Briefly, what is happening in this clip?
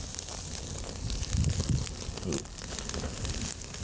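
Wood fire crackling under a grill grate, with a steady hiss as raw mutton is laid on to sear.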